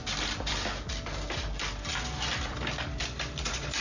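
Scissors snipping through paper in a run of short, irregular snips, with one sharper snap near the end.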